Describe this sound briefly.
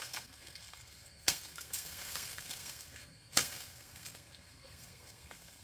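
Machete chopping a bamboo stem.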